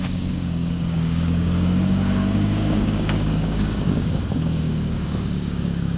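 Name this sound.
vehicle engine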